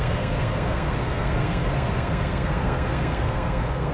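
Steady rush of air noise in a glider's cockpit in flight, with a strong, uneven low rumble underneath.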